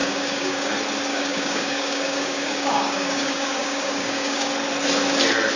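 A steady low electrical-mechanical hum, one tone with its octave above, running evenly throughout.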